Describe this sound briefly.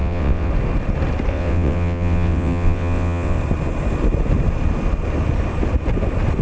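Motor scooter riding along a paved road: wind rushing and buffeting over the microphone, mixed with the scooter's steady running and tyre noise.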